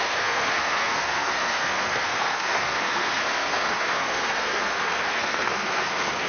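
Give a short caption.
Large audience applauding, a loud, steady, sustained ovation.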